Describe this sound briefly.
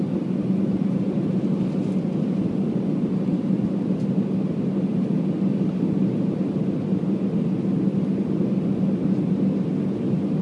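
Airbus A319 cabin noise heard by the wing: the CFM56 jet engines and rushing air make a steady drone with a low hum, on the descent to landing.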